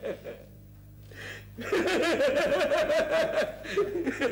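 A man laughing heartily in rapid, pulsing bursts, starting about two seconds in after a short lull.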